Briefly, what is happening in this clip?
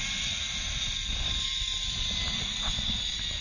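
Zipline trolley pulleys running fast along the steel cable, a steady high whine over wind rushing on the camera.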